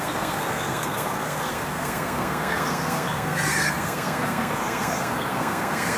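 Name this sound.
bald eagle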